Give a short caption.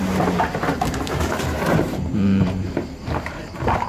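Cardboard box and packaging rustling, scraping and knocking irregularly as a toy RC off-road truck is pulled out of its box.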